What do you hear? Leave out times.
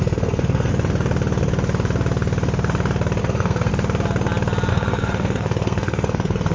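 Kelotok's inboard engine running steadily with a fast, even chug.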